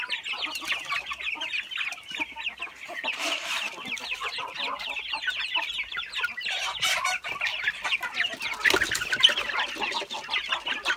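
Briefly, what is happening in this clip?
A crowd of young chickens peeping and cheeping without pause, a dense high-pitched chorus.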